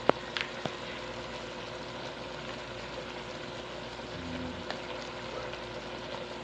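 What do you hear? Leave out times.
Pot of pinakbet vegetables simmering on a gas stove with a steady low hiss.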